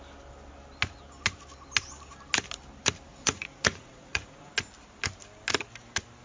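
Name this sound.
knife chopping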